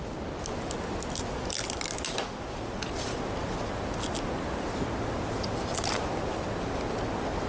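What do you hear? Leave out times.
Fallkniven A1 knife blade carving shavings off a dry wooden stick.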